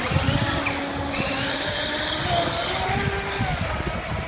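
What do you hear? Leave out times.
Brushless electric motors of RC catamaran speedboats whining at speed, the pitch dipping and rising with throttle and turns.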